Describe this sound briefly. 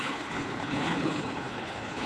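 Diesel tractor-trailer truck running while it manoeuvres a shipping container.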